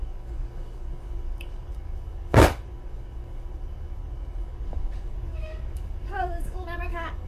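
A large folding hand fan (a clack fan) snapped open once with a single sharp, loud crack about two and a half seconds in.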